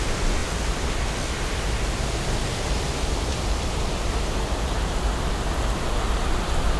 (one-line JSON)
{"title": "Larix wind. Pušyno g., Utena, Lithuania - Larix wind", "date": "2018-09-27 16:38:00", "latitude": "55.52", "longitude": "25.63", "altitude": "136", "timezone": "Europe/Vilnius"}